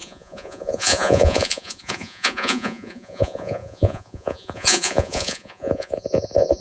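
Socket wrench on a 10mm socket turning out the front brake caliper bolts of a Harley-Davidson Road King, then the caliper coming off the fork. The sound is a run of irregular metallic clicks and knocks, with a cluster of quick clicks near the end.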